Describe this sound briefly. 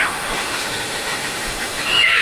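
Water birds calling over the steady rush of river water.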